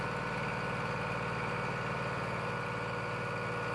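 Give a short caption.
Zetor 5211 tractor's three-cylinder diesel running steadily while driving a PTO dynamometer (engine brake) for a power test.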